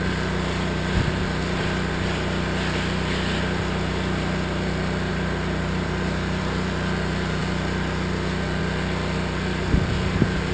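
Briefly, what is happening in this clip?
Pressure washer's engine running steadily with a constant hum while the spray wand applies cleaning solution to a roof.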